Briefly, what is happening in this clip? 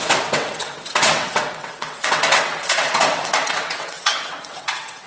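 Parts of a dismantled fluorescent light fixture being handled on its sheet-metal housing: the metal lampholder rail and fittings clatter and knock.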